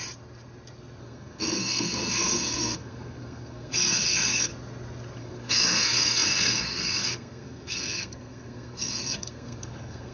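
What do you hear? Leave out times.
Repeated hissing blasts of compressed air from a blow gun, blowing debris out of the empty injector bores in a 6.7 Powerstroke diesel's cylinder head.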